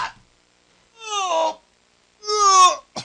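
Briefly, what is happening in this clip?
A man's strained groans of effort as he lifts a very heavy Tyrannosaurus rex skull piece: three cries, each falling in pitch.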